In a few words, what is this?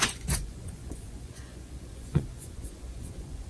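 marker writing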